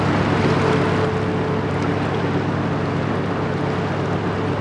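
Inland cargo ship's Caterpillar 3512 V12 diesel engine running steadily as the vessel passes, a low droning hum over a hiss of wind and water. The drone eases slightly about a second in.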